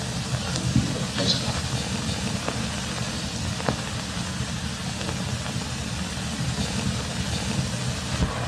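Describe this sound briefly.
A brief burst of voices.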